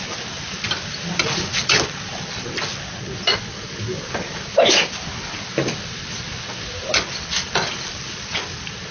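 Metal spatula scraping and knocking against a metal wok as broccoli and tempeh in a little broth are stirred, in irregular strokes with the loudest knock about halfway through, over a faint sizzle.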